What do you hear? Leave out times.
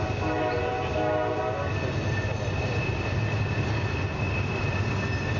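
Loaded trash-container freight cars rolling past on a tight curve: a steady low rumble of wheels on rail.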